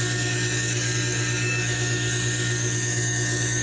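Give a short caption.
Electric beard trimmer running and being worked over the beard and neck, a steady, unbroken buzz.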